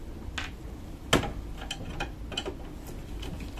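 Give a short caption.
Hand screwdriver backing out the screws that hold a laser printer's fuser unit: irregular faint clicks and ticks of the bit and screws against the metal frame, with a few sharper clicks.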